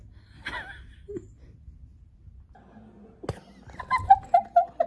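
A person laughing in short, rapid repeated bursts, beginning about three and a half seconds in after a click. Before that there is only a brief faint sound about a second in.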